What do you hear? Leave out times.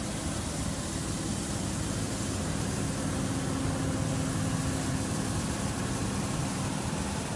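1982 White 9700 combine running as it harvests peas, its engine and threshing machinery a steady drone. It grows louder as the machine comes close and passes by.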